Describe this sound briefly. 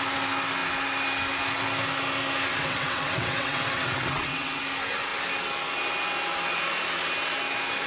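AEG CX7-1-30EB cordless stick vacuum running steadily: a motor whine over a rushing hiss, with its motorised brush head working the floor.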